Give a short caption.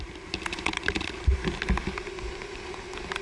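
Whitewater rapids rushing.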